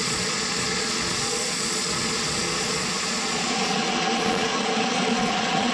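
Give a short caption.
Tractor engine running steadily.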